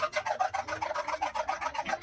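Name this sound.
egg whisking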